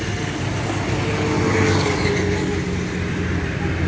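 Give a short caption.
Road traffic.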